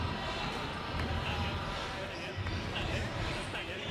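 Indistinct voices and chatter in a basketball hall, with low thumps of basketballs bouncing on the wooden court at uneven intervals.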